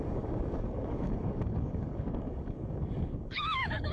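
Wind rushing over the camera microphone during a tandem paraglider flight, steady and loud. Near the end the passenger lets out a short, high, wavering squeal.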